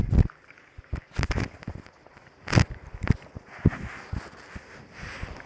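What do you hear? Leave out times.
Handling noise on a phone's microphone: irregular bumps, knocks and rustles as it is held and moved.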